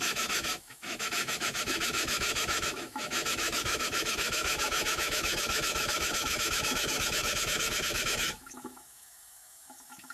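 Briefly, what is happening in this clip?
Cast-iron sole of a Stanley No. 9 1/4 block plane lapped back and forth on wet sandpaper under running tap water, flattening the sole.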